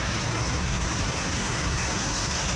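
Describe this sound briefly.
Steady outdoor background noise.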